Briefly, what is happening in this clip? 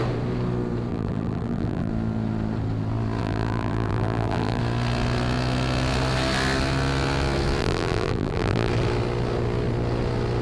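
Honda Sonic 150R's single-cylinder four-stroke engine through a Proliner aftermarket exhaust, heard from the saddle while the bike is ridden and accelerated. The exhaust note rises steadily in pitch, with four short breaks where the rider shifts up a gear.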